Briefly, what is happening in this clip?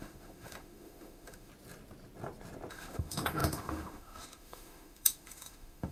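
Metal hand tools (an adjustable wrench and locking pliers) clinking and scraping on a brass hose fitting as an air chuck is tightened onto an air hose.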